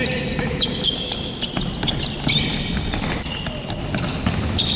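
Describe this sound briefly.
A basketball being dribbled on a hardwood gym floor during a game, with players calling out to each other and the sound carrying around a large hall.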